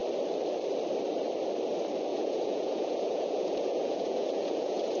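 Steady rain picked up by the nest camera's microphone: a constant hiss with no change in level and a few faint ticks of drops near the end.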